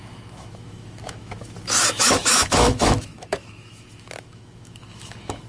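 Cordless drill/driver running screws down into the vacuum's plastic housing: a quick run of short bursts about two seconds in, and one more a little later.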